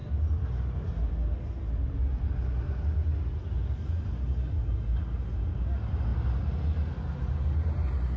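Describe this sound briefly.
Ram heavy-duty dually pickup running at low speed as it crawls over and down a ramp obstacle: a steady low rumble, with background chatter.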